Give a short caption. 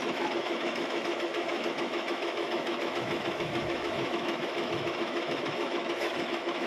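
Metal lathe running, its chuck spinning a small metal part against the cutting tool: a steady mechanical drone with a constant hum.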